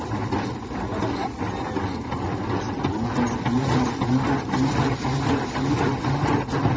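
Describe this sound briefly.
Rice thresher running with a steady low hum as bundles of rice stalks are held into its drum to strip off the grain.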